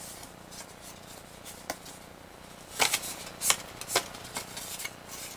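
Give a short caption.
A scored sheet of printer paper being folded into a box by hand.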